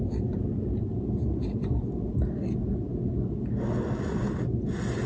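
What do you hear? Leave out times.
Metal fork and spoon clicking and scraping against a ceramic bowl while twirling spaghetti.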